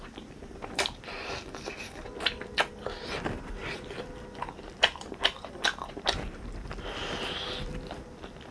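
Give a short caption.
A person biting and chewing crunchy food, with many sharp, irregular crunches and mouth clicks.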